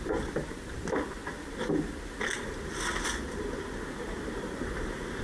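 Footsteps crunching on rubble and grit on a concrete floor, about five steps a little under a second apart, the last ones sharper and clickier. They die away about three seconds in, leaving a faint steady background.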